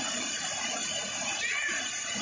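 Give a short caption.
Waterfall and river water rushing steadily into a pool, with splashing from people wading through it.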